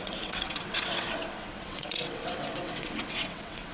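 Light handling noise of a smartphone's display module and frame in the hands: a few faint clicks and taps, the sharpest about two seconds in.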